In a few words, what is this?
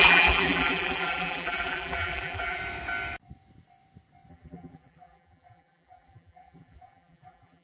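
train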